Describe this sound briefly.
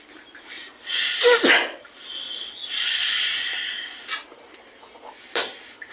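A person blowing through a washing machine's water inlet solenoid valve to check that air passes through it: several short hissing puffs.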